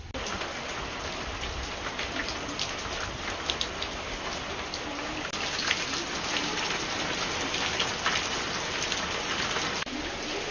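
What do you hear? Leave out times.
Steady rain falling into a stone basin of water and onto wet grass and stone, with single drops pattering through the hiss.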